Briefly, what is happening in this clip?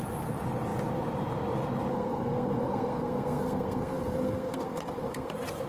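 Plastic dashboard side trim panel being pressed back onto a Volvo XC40's dash.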